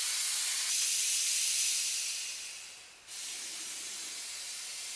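Steam vents on the Man Engine, a giant mechanical puppet, hissing in two long blasts. The first fades out about halfway through and the second starts a moment later and stops near the end.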